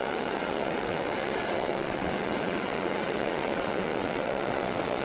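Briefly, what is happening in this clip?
Rhaetian Railway Ge 4/4 II electric locomotive hauling a freight train of tank and covered wagons past: steady rumble and clatter of wheels on the rails, loudest as the train goes by.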